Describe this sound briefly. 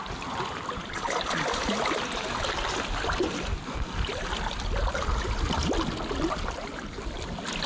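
Sea water sloshing and splashing among shoreline rocks as a hooked sea bass is drawn in close, with scattered knocks and rustles close to the microphone.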